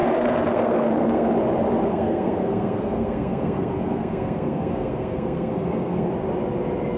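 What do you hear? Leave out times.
Singapore MRT train running through a tunnel, heard from inside the carriage.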